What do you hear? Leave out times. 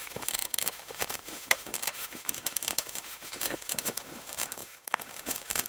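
Wheel nuts being unscrewed from a car's alloy wheel with a long socket wrench: a fast, irregular clicking and rattling of the socket and turning nut.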